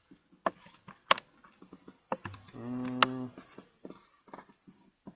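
Irregular clicks of a computer mouse and keyboard, some sharp and loud, others faint. About two and a half seconds in comes a brief low hum from a voice.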